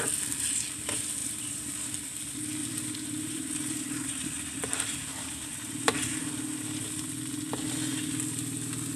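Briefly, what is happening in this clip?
A spatula stirring and scraping a thick sweet corn and coconut milk mixture in a metal wok over a wood fire. The mixture sizzles, and the utensil clicks irregularly against the pan.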